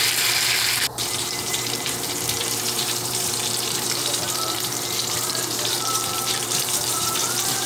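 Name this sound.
frying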